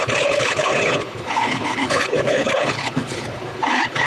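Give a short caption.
A small hand file rasping back and forth along the edges of the f-hole cut into an octave mandolin's wooden top, cleaning residue out of the aperture. It runs in uneven spells of strokes broken by brief pauses.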